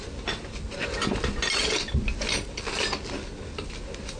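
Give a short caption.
Intermittent metallic clinks and knocks from hand tools and steel parts as a van's front suspension ball joint is refitted and the road wheel put back on, with several louder knocks standing out among the lighter clatter.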